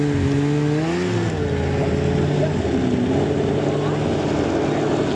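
Polaris XC 700 snowmobile's two-stroke engine running as it pulls away, its pitch rising and falling slightly, with a dip about one and a half seconds in.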